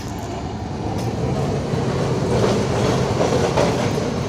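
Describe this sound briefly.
W8-class heritage tram rolling closer along the track, its running noise growing steadily louder.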